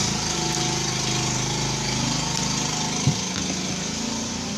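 A motor engine running steadily, swelling at the start and easing off towards the end, with a few sharp clicks over it.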